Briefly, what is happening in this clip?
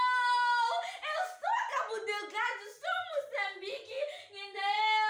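A woman's high voice chanting loudly.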